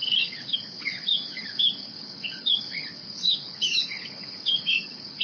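Birds chirping in many short, quick calls over a steady, high-pitched insect trill.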